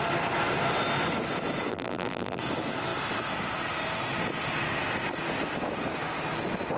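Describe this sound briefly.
The Airbus A320-211's two CFM56-5A1 turbofans spool up to takeoff thrust.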